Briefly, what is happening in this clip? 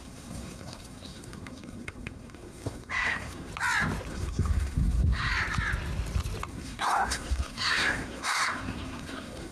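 A flock of house crows cawing: scattered single harsh caws.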